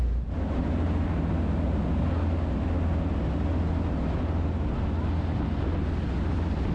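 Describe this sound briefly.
A ferry's engine drones steadily under wind buffeting the microphone and the rush of churned water from the boat's wake.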